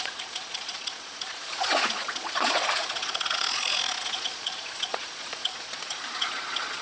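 Water splashing at the lake edge from a small hooked carp thrashing during the fight, with two louder splashes about two seconds in and fainter trickling around them.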